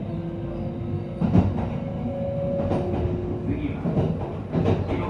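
Running sound inside car 23405 of a Kintetsu 23000 series Ise-Shima Liner: the Mitsubishi GTO-VVVF inverter and traction motors sing short steady tones that change pitch, over a steady rumble. Wheels clack over rail joints about three times.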